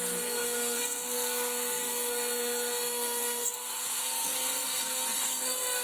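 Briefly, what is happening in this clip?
CNC router with its spinning bit cutting into plywood.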